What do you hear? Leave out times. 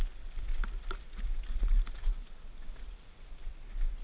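Mountain bike riding fast down a dirt trail: steady wind rumble on the helmet camera's microphone, with scattered clicks and rattles from the bike and tyres over rocks and ruts.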